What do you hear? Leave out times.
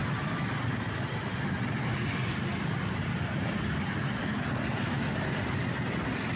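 Heavy road traffic, mostly many small motorcycles and scooters with a few cars, running past together as one steady mix of engine noise.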